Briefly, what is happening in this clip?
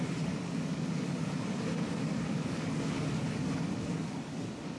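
Mercedes-Benz Sprinter van heard from inside the cab while driving along a wet road: a steady low engine and road rumble with tyre noise.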